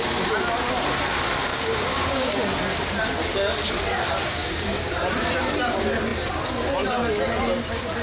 Domabahce Palace Istanbul - Dolmabahce Palace Istanbul
entrance of dolmabahce palace, may 2003: visitors talk and put on plastic overshoes. - project: "hasenbrot - a private sound diary"
Dolmabahçe Caddesi, Beşiktaş/Istanbul Province, Turkey